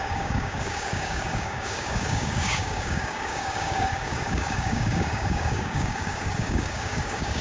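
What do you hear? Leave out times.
Wood lathe running with sandpaper pressed against the spinning turned wood: an even hiss of sanding over the steady hum of the lathe.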